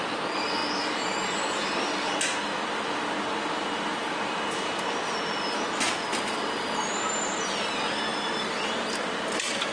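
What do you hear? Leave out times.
Steady rushing hum of a railway station platform beside standing passenger trains, with a few sharp clicks and faint high squeaks over it.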